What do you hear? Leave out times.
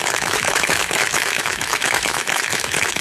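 Ice rattling inside a traditional three-piece metal cocktail shaker shaken hard and fast, a dense rapid clatter, chilling and mixing the drink.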